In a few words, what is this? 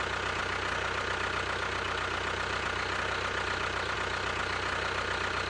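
toy motor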